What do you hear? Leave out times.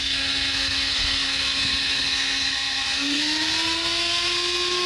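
Small brushed DC motor running from a bench power supply, a steady whine over hiss.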